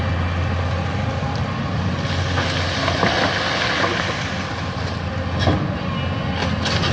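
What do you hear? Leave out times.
Hyundai 220-9SH crawler excavator's diesel engine running steadily under load as it digs sand and stones.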